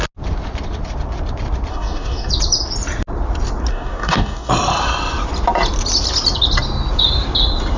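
Birds chirping over a low rumble, with a sharp click about halfway through and a few lighter clicks as hands unfasten and lift off the rocker cover of a Land Rover 200Tdi diesel engine.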